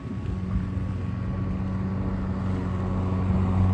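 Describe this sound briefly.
Battery-powered push lawn mower running: a steady motor-and-blade hum that grows gradually louder.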